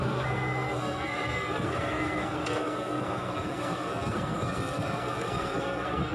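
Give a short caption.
Caterpillar tracked excavator's diesel engine running steadily under hydraulic load as it digs and loads soil into a dump truck.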